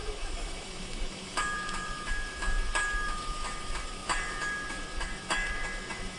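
Metal spatula and knife clanging on a steel teppanyaki griddle. Sharp strikes come at an uneven beat from about one and a half seconds in, each leaving a ringing tone, over a steady sizzle and hiss from the hot plate.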